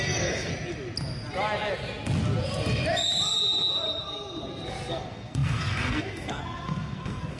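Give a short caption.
A youth basketball game in a gym: a basketball bouncing on the hardwood court and players running, under a steady background of spectators' and players' voices, echoing in the large hall.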